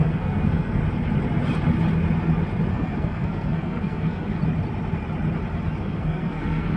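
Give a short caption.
Truck engine running steadily with road and tyre noise, heard from inside the cab while driving.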